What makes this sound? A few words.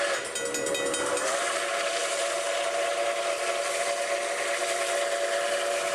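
steam whistle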